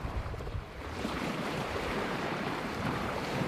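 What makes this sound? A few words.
water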